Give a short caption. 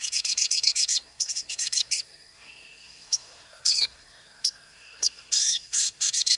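Olive-backed sunbird (sogon) calling with sharp, high 'cuit cuit' chirps.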